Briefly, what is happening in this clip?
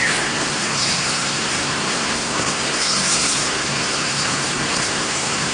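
Outdoor ambience.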